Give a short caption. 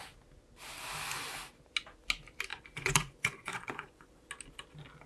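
LEGO bricks and Technic parts being pressed and snapped together by hand: a quick, irregular run of small plastic clicks and snaps.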